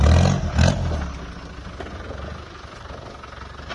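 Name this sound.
diesel engine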